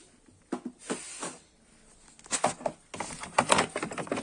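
Clicks and knocks of parts being handled and fitted on a De'Longhi Eletta Cappuccino Top espresso machine: a few light taps, then a quick clatter of knocks in the second half.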